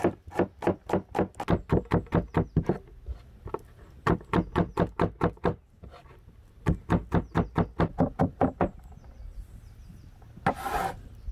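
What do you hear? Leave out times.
A heavy cleaver chopping onion on a thick wooden board.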